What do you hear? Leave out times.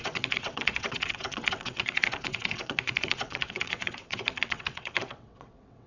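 Computer keyboard typing.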